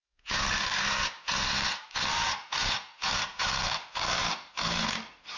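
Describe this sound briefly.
A power wrench on a socket extension runs in bursts on a bolt of the upturned engine.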